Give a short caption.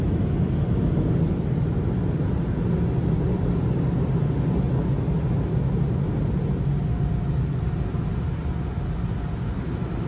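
Car wash tunnel dryer blowers rushing air over the car, heard from inside the cabin.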